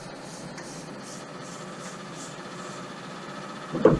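A bristle brush stroking urethane along a wooden mast, a soft swishing about twice a second over a steady hiss. A single sharp knock near the end.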